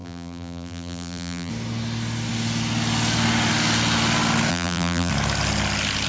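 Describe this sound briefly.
Light single-engine propeller airplane at full power on its takeoff roll.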